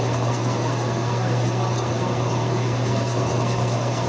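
Steady low mechanical hum with an even hiss over it, like a fan running. The level stays flat with no distinct knocks or splashes.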